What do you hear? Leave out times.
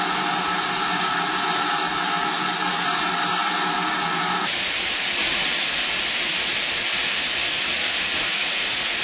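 GWR 2-6-2 tank steam locomotive No. 4141 standing in the station letting off steam.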